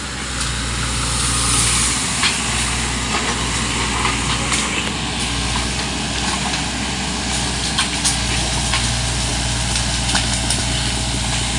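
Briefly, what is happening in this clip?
SANY mini excavator's diesel engine running steadily under load as the machine pushes through bamboo.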